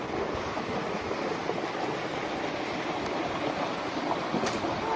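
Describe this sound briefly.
A steady rushing noise.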